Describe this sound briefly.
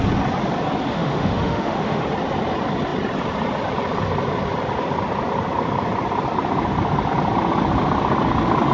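Scania R490 tractor unit's 13-litre straight-six diesel idling steadily.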